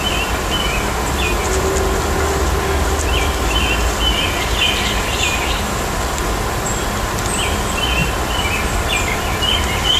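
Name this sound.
nestling bird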